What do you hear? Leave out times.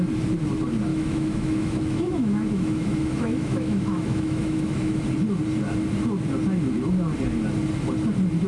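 Cabin noise of a Boeing 777-200 taxiing.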